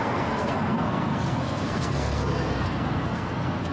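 Road traffic: a motor vehicle's engine rumbling past, swelling around the middle.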